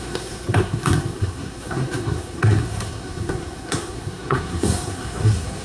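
Irregular clicks and light metal knocks from hands and a tool working at the steel door hinge of a Miele washing machine, the loudest about two and a half seconds in.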